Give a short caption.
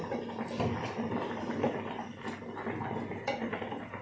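A spatula stirring boiled fish and broth in a metal pan on a gas stove.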